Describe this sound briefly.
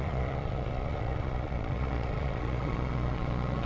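Motorcycle engine running steadily while riding, heard from the rider's helmet, with road noise.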